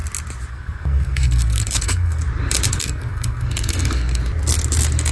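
Plastic packaging and small plastic action-figure parts being handled and unpacked: quiet, scattered clicks, crinkles and scrapes, with a low handling rumble from about a second in.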